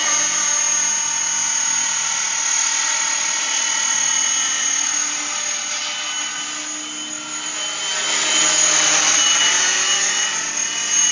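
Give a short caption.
Align T-Rex 550E electric RC helicopter in flight: a steady high motor and gear whine with rotor blade noise.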